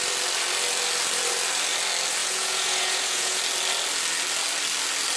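Battery-powered Milwaukee 3/8-inch power tool running steadily under load with a whine. It is turning the forcing screw of a three-bolt harmonic balancer puller, drawing the balancer off its interference fit on a 305 small-block Chevy crankshaft.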